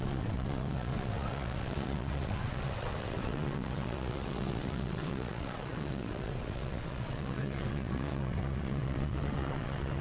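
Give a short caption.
Steady road-traffic noise from vehicles passing on a busy city street, with a few short clicks and high tones over it.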